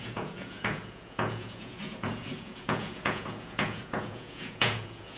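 Chalk knocking and scraping on a blackboard while words are written, about a dozen short, irregular taps.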